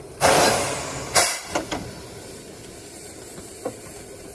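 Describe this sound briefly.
Steam hissing from the 15-inch gauge steam locomotive River Esk, with a string of light clicks and knocks.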